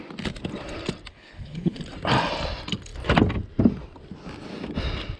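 Handling a freshly landed striped bass in a landing net on a plastic fishing kayak: irregular knocks and thumps against the hull and gear with rustling, the sharpest knocks about three and three and a half seconds in.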